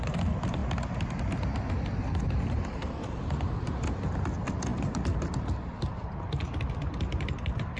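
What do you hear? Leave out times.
City street sounds.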